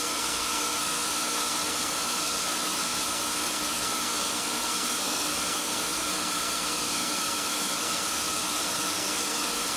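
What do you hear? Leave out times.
Belt grinder running steadily, its abrasive belt grinding the knife's handle against the contact wheel: an even, hissing grind over a constant machine whine.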